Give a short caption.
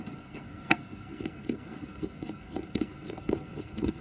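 Irregular small clicks and scrapes of an iFixit precision screwdriver with a Torx T5 bit driving tiny screws into the back of a Pebble smartwatch's plastic case, with fingers handling the watch.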